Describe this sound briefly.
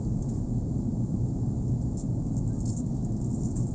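Steady airliner cabin noise on the approach: a low, even rumble of jet engines and airflow inside the cabin.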